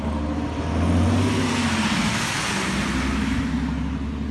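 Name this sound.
car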